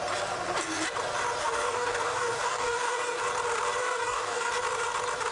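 Hole saw in a milling machine spindle cutting into a thick metal plate: a steady machine sound with a high, ringing cutting tone that grows stronger about a second in as the saw bites.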